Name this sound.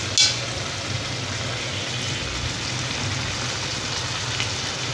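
frying fish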